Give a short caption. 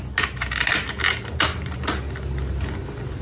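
Irregular small metallic clicks, taps and rattles from parts being handled and fitted by hand: the ATV's handlebar, clamp bolts and cables.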